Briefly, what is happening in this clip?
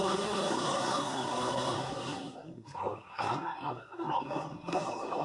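JCB backhoe loader's diesel engine working hard as the front bucket scoops and lifts sand.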